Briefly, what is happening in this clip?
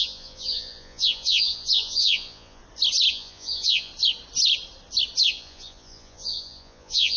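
Small bird chirping continuously in quick runs of sharp high notes, with a couple of short lulls.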